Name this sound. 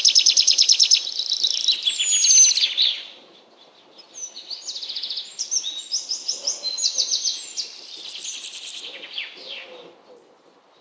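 bird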